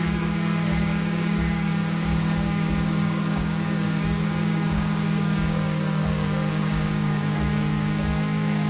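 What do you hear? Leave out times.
Multirotor drone's motors and propellers, heard through its own onboard camera: a loud, steady hum made of many evenly spaced tones.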